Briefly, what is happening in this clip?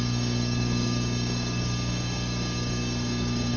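Steady low electrical hum, unchanging throughout, with nothing else heard.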